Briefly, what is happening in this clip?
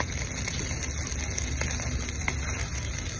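Whole catfish grilling on a wire rack over a charcoal fire in a clay stove: a steady sizzling hiss with scattered crackles and pops.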